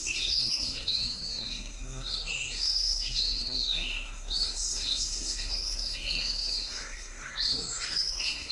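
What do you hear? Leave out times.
Forest birds chirping and calling: many short, high, quickly repeated notes that overlap throughout.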